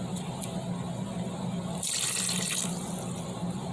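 Lime juice being poured into a bowl of cream cheese and condensed milk: a short splashing pour a couple of seconds in, lasting under a second, over a steady low hum.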